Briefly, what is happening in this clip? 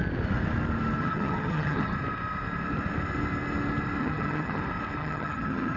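Race truck engine heard from inside the cab at racing speed.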